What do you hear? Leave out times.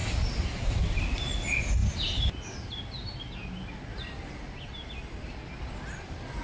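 Small birds chirping faintly in woodland, with a few dull low thumps scattered through.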